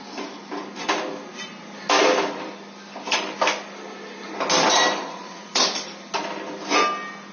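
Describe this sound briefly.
Metal clanks and knocks of a flat tawa griddle being shifted on and off the pan supports of a stainless steel gas stove while the burner is lit, about four loud clanks among smaller knocks.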